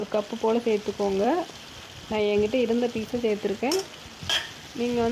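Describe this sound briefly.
Steel spoon stirring and scraping vegetable masala around an iron kadai: strokes of a wavering, squealing scrape over the sizzle of frying.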